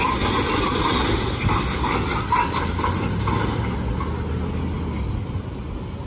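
Pickup truck pulling a loaded utility trailer away, its engine humming low while the trailer and its load clatter and rattle irregularly. The sound fades after about four seconds as the truck draws off.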